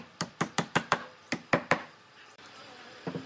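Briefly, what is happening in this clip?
A hammer drives glued wooden dowels into a wooden frame joint.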